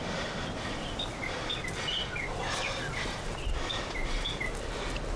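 Short, scattered bird chirps over a steady rustle of leaves and undergrowth being pushed through and grabbed while climbing. A low rumble joins about three and a half seconds in.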